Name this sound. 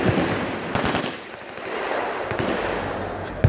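machine gun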